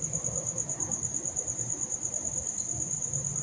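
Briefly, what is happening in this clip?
Night insects trilling in one steady, high, unbroken note, with a low rumble and a few faint clicks.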